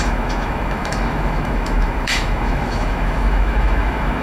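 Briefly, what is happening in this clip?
Clicks from a Canon EOS M50 mirrorless camera body as it is handled: a few faint clicks.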